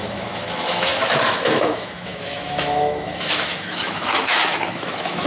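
Boxes and packets of tea being taken down from a shelf and set down: a run of knocks and light clatter, the sharpest knock near the end.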